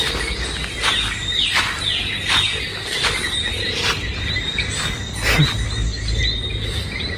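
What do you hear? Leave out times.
Outdoor ambience.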